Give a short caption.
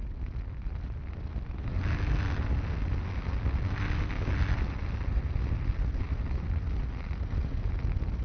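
Wind buffeting an onboard camera microphone on a Multiplex FunCub RC plane, over the whine of its electric motor and propeller.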